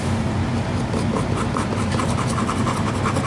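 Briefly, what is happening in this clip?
Rapid short scratching strokes of a hand-held drawing tool on paper.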